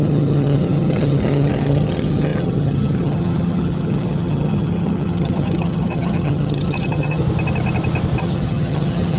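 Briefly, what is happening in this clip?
ATV engine revving and easing off again and again as it works through deep mud.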